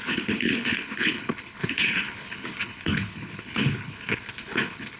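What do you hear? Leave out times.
A knife cutting and trimming excess double-sided tape: irregular, quiet scratchy strokes and small clicks of the blade.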